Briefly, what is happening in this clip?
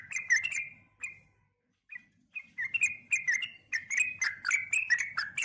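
Yellow-vented bulbul (trucuk) calling.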